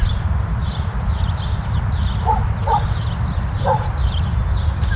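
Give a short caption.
Outdoor ambience over a steady low rumble.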